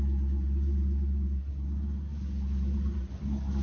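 PCM ZR450 6.2-litre V8 inboard engine of a wake boat running steadily out of the water on a garden-hose flush hookup, a deep exhaust rumble at a constant pitch.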